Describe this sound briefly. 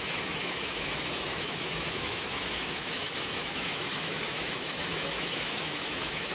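Heavy rain mixed with hail pouring down in a steady hiss.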